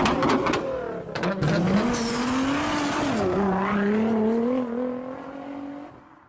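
Several sharp clicks in the first second and a half, then an engine revving up, dropping back and holding steady, fading out near the end.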